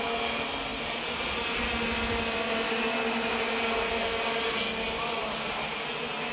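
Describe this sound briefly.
Racing go-kart engine running at high revs, a steady high-pitched buzz that rises and dips only slightly.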